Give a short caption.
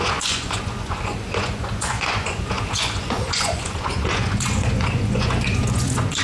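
Close-miked eating of ayam geprek, fried chicken smashed with chili sambal, with rice: bites and chewing with many irregular sharp crunches and crackles.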